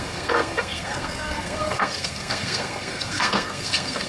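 Butter melting and sizzling in a hot frying pan: a steady hiss, with three short sharp clicks about half a second, two seconds and three and a half seconds in.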